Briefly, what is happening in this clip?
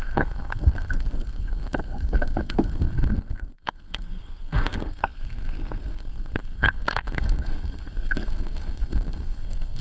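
Underwater sound heard through a camera's waterproof housing while a spearfisher hauls in line and handles a speargun: a steady low rumble of moving water with many irregular clicks and knocks.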